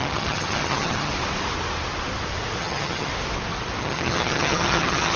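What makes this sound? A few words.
sea water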